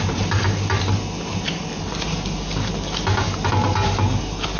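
Wilted banana leaf rustling and crinkling under the fingers as it is folded and gathered into a pouch, in short scattered crackles and light taps.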